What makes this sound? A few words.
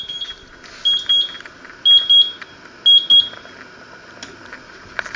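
oven timer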